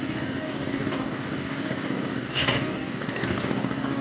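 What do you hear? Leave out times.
Sears Suburban garden tractor's engine running steadily as it pushes dirt with its front blade, working harder at times.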